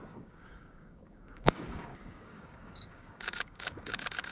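A single shotgun shot about one and a half seconds in, the loudest sound. Near the end comes a quick run of sharp clicks.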